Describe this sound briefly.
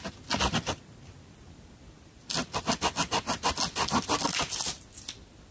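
A blade cutting into a wooden pole in quick repeated strokes.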